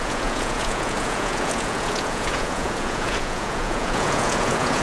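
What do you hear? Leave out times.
Heavy downpour.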